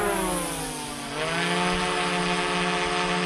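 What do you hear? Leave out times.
DJI Mavic Pro Platinum quadcopter's motors and propellers spinning up for take-off.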